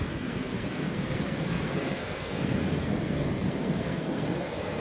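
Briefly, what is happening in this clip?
Atlantic surf breaking and washing up a sandy beach: a steady rush of water that swells and ebbs with each wave.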